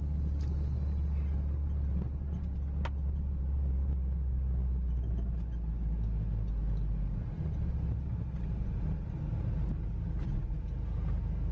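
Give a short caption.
Honda City's engine and exhaust heard from inside the cabin while driving.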